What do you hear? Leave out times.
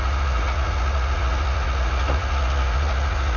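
An engine idling steadily.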